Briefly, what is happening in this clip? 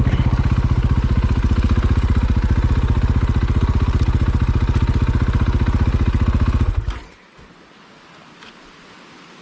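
Off-road motorcycle engine running at a steady pitch.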